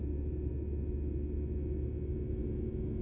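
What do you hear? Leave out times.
Boeing 737-800's CFM56-7B turbofan engines running steadily at climb power after takeoff, heard from inside the cabin beside the engine. A low rumble with several steady humming tones over it.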